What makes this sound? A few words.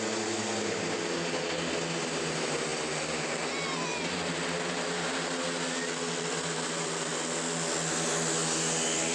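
speedway motorcycle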